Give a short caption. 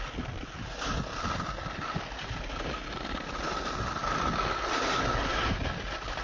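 Atomic skis hissing and scraping over firm snow during a fast descent, mixed with wind rushing over the camera microphone and a faint steady whistle.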